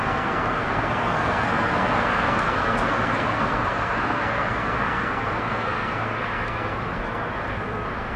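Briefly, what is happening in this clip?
Road traffic: cars passing along the street, their tyre and engine noise swelling and fading over a steady low hum.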